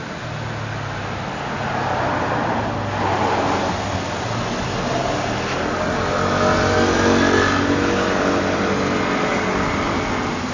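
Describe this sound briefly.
Single-cylinder four-stroke engine of a 2013 Yamaha Cygnus-X SR scooter running at idle through its Realize aftermarket exhaust.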